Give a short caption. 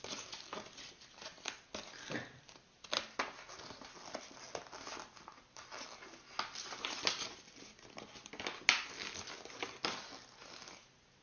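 Paper and foil packaging crinkling and rustling in the hands as a small folded leaflet and a foil chip pouch are handled and unfolded, in irregular crackles.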